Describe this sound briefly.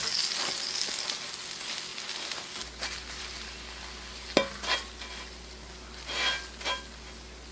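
Butter sizzling in a hot pan as a cut hamburger bun toasts in it.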